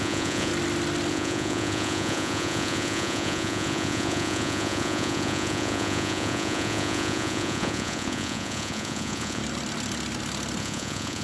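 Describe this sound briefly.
Rolls-Royce Merlin V12 aero engine running on its test stand with the propeller turning.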